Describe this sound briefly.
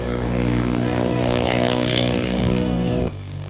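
Motorcycle engines passing through a corner in a few back-to-back clips, each running at a steady, fairly high engine note.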